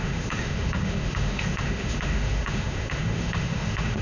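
A steady, even ticking, a little over two short ticks a second, over a low, steady rumble.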